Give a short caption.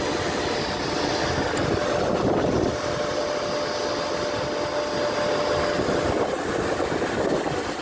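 Helicopter engine running, heard from inside the cabin.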